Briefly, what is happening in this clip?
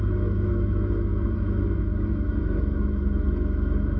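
Side-by-side UTV's engine running steadily as it drives along, heard from inside the open roll-cage cab, with a constant low rumble under it.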